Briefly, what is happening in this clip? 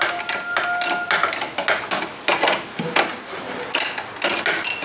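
Diesel fuel filter canister and its holder being handled and pushed into place under the bonnet.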